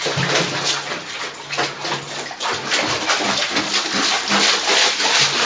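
Bare feet stamping in a plastic tub of soapy water: quick, irregular splashing and sloshing strokes, several a second.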